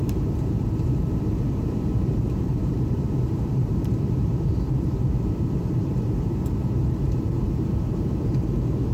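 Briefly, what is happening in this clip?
Steady cabin noise inside a jet airliner on landing approach with flaps extended: a loud, even rumble of the engines and rushing air, with a faint steady high whine above it.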